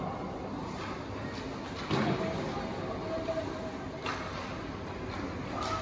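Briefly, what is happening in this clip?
Ice hockey play on a rink: a steady scraping din from skates on the ice, broken by sharp clacks and knocks of sticks, puck and boards.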